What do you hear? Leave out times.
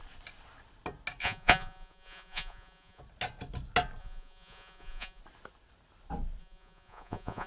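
Four-way cross lug wrench working a car wheel's lug nuts: irregular metal clicks and clinks, some ringing briefly. A few dull thumps come in the later part.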